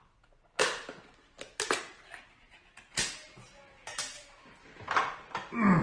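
Sharp clicks and crackles of food packaging being handled, a plastic seafood jar and a plastic packet, coming as about seven separate snaps spread over several seconds.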